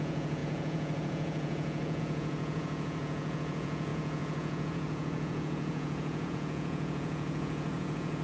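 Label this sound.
diesel generator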